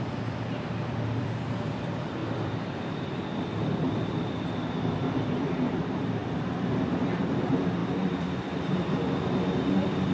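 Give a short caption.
Busy city road traffic: a steady mix of passing vehicle engines and tyre noise.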